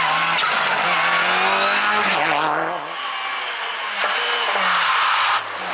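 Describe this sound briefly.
Rally car engines at full throttle.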